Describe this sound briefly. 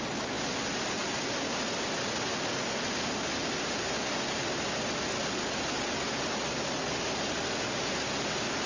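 Steady roar of wind and turboprop engine noise at the open ramp of a C-130 Hercules transport in flight, unchanging throughout.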